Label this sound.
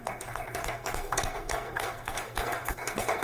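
applause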